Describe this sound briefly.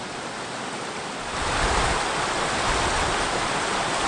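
Mountain stream cascading over rocks.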